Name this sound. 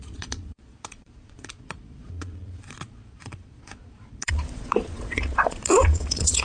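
chewing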